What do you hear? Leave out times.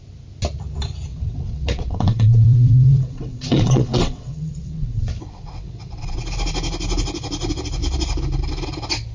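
A wooden wedge being pushed into and pulled out of a beech plane body: clusters of short wood-on-wood knocks and scrapes.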